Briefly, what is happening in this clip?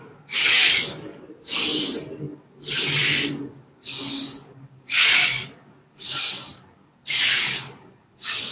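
Bhastrika (bellows breath) pranayama.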